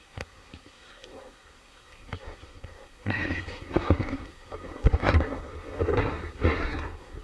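Kayak paddling close to the microphone: a series of loud splashes and knocks, about one a second, starting about two and a half seconds in after a quieter stretch with a few light taps.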